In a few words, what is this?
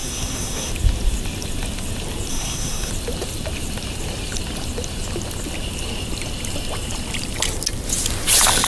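water splash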